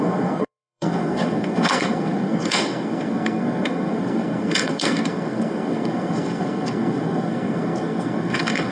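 A cat pawing and clawing at a treadmill's plastic frame and handlebar: a few sharp clicks and taps, the loudest about three seconds in, over a steady low hum. The sound cuts out completely for a moment about a second in.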